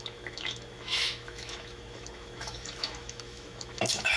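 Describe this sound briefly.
An aluminium can of Brisk iced tea opened by its pull-tab.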